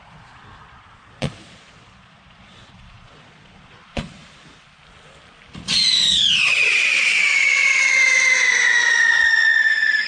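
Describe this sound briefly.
A 1.4 girandola firework going off.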